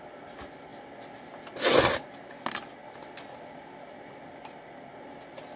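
Plastic pouch of Big League Chew bubble gum being handled and pulled open, with one short loud rip about two seconds in, a smaller crackle just after, and faint crinkling.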